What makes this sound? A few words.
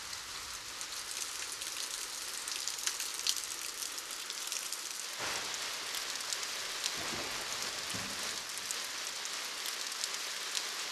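thunderstorm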